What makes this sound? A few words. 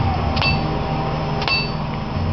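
mallet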